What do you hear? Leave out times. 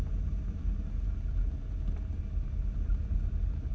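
Off-road vehicle driving slowly along a rough, muddy dirt trail. A steady low rumble from the engine and drivetrain is heard muffled through a hood-mounted camera's waterproof housing.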